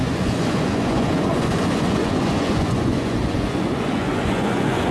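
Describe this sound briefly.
Ocean surf breaking and washing over a rocky shoreline, a loud continuous rush, with wind buffeting the microphone.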